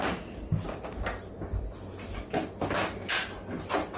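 Scattered, irregular light clicks and taps of a puppy moving about on a hard floor with a chew, a little louder around the middle.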